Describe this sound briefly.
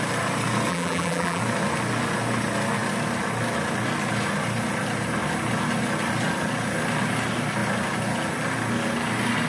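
Wire wheel brush on an old electric motor's shaft spinning against a steel bandsaw-mill blade, scrubbing rust off it: a steady hiss over the motor's hum.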